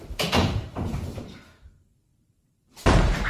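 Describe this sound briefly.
Wooden interior door being handled, with several knocks and bumps.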